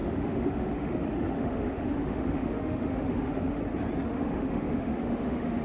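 Vintage R9 New York City subway car running along the track, heard from inside the car: a steady, loud rumble with a constant drone.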